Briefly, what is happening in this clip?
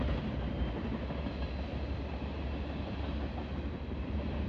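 Freight cars of a passing freight train rolling by close up, steel wheels running on the rails with a steady, loud noise.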